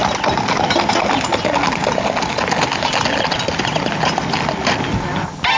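Horses' hooves clip-clopping on hard ground: many quick, irregular strikes from more than one horse, fading toward the end.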